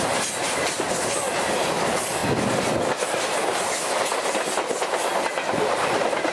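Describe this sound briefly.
CSX freight train's boxcars and refrigerated cars rolling past close by: a loud, steady rumble and rattle of steel wheels, with clickety-clack over the rail joints.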